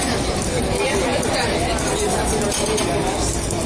Soundscapes > Urban
marzano-5min-1
Sitting on a restaurant terrace in Budapest, background noise / chatter, some nearby traffic